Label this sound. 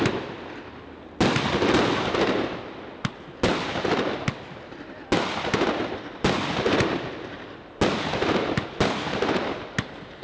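fireworks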